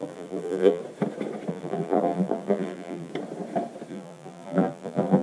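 A small cardboard reel box being opened and its paper packing handled: irregular rustling and scraping with a few sharper knocks, the loudest about half a second in and again near the end.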